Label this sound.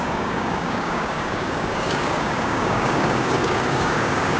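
traffic noise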